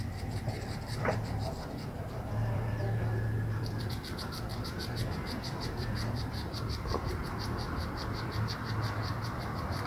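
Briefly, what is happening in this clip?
Insects chirring in a fast, even pulse of high-pitched notes, over a low steady hum, with a few sharp clicks.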